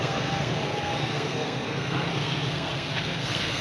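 The many overlapping voices of a street crowd, mixed with the steady low running of motorcycle engines moving slowly through it.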